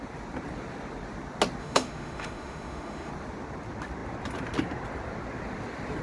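Plastic interior trim clips clicking as a panel is prised loose by hand: two sharp clicks close together about one and a half seconds in, then a few fainter ones, over a steady background hiss.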